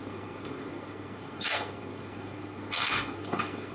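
Camera shutter sounding as photos are taken: two sharp clicks about a second and a half apart.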